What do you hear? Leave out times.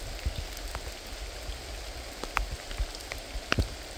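Steady light rain falling in a forest, an even hiss with scattered sharp ticks of individual drops at irregular moments.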